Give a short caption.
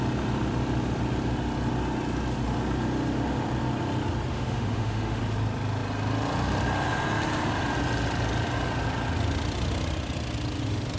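Off-road vehicle engine running steadily at a low, even pace.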